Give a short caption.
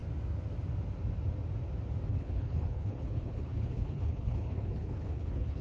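Steady low rumble of a 2011 GMC Acadia's V6 idling, heard from inside the cabin.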